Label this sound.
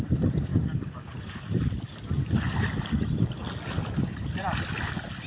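wind, wading water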